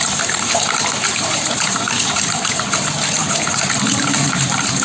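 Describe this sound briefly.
Metal spoon stirring a milky liquid mixture in a plastic bowl: steady sloshing and swishing of the liquid, with many small clicks and scrapes of the spoon.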